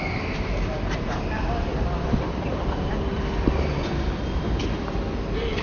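Steady room noise with faint distant voices and a low rumble, with two short knocks midway.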